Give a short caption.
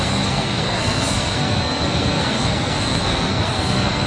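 Steady background hum and hiss of the room, with a faint thin high whine held throughout and no distinct events.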